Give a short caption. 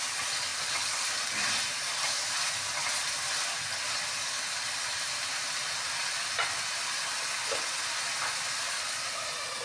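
Boneless marinated chicken sizzling in oil in a kadai over a low flame, with a wooden spatula stirring and scraping the pieces.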